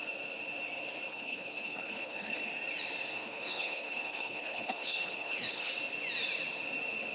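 Steady high-pitched insect drone. Short falling chirps join it about halfway through, with a single sharp click a little later.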